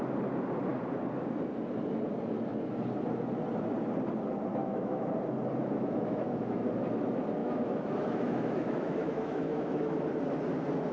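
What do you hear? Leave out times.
Chicago, Aurora and Elgin third-rail electric interurban car running steadily along the track, a continuous even running noise with no breaks.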